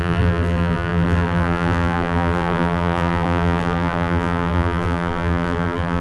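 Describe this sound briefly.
Engine of a large diesel vehicle running steadily, with a deep hum that swells slightly now and then.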